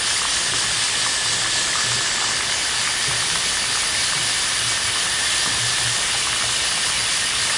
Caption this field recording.
Cicadas sound, Insects sound, No water waterfall, Broken water pipes, Zoom H2n MS+XY